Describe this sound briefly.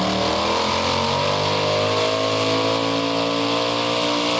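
Supercharged engine of a modified two-wheel-drive pulling truck running at full throttle as it pulls the sled down the track.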